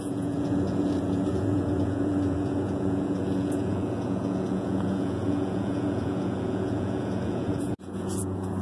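Steady hum of running rooftop HVAC machinery: a low drone with a few pitched tones over it. The sound drops out sharply for an instant about seven and a half seconds in.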